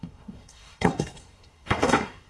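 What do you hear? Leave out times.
Metal clanks, knocks and clinks as the crankcase of a Lycoming O-360 aircraft engine is handled and its halves are separated, with tools and parts set down on the workbench. Some strikes ring brightly.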